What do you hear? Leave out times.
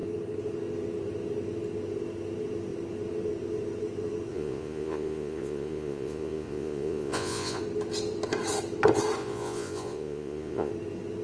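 Metal fork and spoon scraping and clinking against a glass baking dish while spreading a soft topping.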